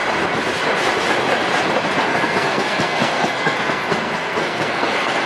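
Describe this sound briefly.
Loaded container flat wagons of a freight train rolling past close by: a loud, steady rumble of steel wheels on the rails.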